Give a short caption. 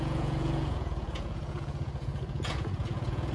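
Small motorcycle engine running steadily on the move, with a few sharp rattles and clicks.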